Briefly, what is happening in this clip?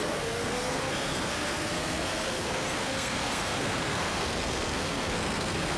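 Honda CG125 single-cylinder four-stroke motorcycle riding at speed.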